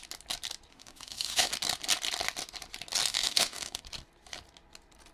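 Foil wrapper of a basketball trading-card pack being torn open and crinkled by hand: a dense crackle with louder bursts about one and three seconds in, thinning out near the end.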